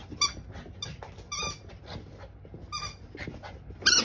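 A Bichon Frise at excited, frantic play, with a string of short, sharp, high-pitched squeaks about once a second over rustling movement on carpet. The last squeak, near the end, is the loudest.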